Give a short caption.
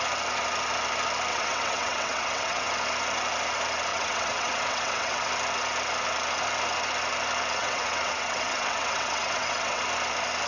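Steady mechanical running noise of a 16mm film projector, with a constant hiss and a few steady humming tones.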